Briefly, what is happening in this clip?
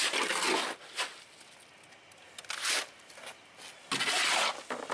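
A shovel scrapes wet concrete out of a steel wheelbarrow in separate strokes.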